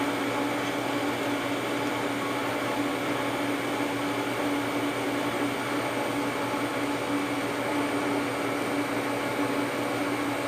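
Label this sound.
TIG welder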